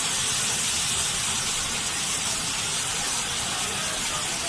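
Steady hiss of steam venting from a steam locomotive.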